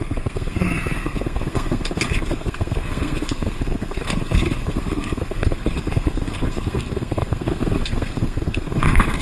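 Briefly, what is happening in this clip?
Water slapping and sloshing against a small boat's hull, with wind on the microphone, broken by a few sharp knocks and clatters on the boat.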